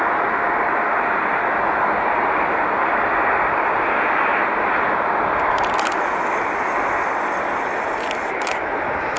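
Airbus A330 jet engines running steadily at low thrust as the airliner taxis on the ground. A few faint, sharp clicks come about two-thirds of the way in and again near the end.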